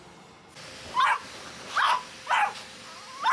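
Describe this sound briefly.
Beagle puppy barking in short, sharp yaps at a pet fur dryer, which blows with a steady hiss.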